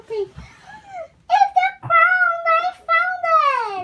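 A young girl's high voice making drawn-out sung play sounds without clear words, ending in a long falling glide.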